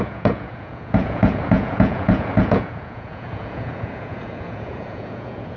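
Gunfire: two shots, then a run of about seven shots at roughly three a second, stopping about two and a half seconds in.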